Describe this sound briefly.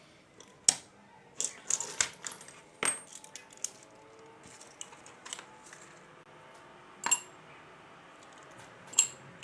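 Small metal connector parts clicking and clinking as they are handled and fitted together.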